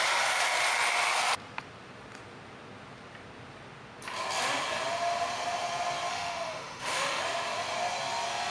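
Lionel Standard Gauge 392E steam locomotive and passenger cars running on tinplate track, a loud mechanical rattle of gears and wheels that cuts off abruptly about one and a half seconds in. After a quieter stretch, a steady motor-like whirring with a faint wavering tone starts about three and a half seconds in.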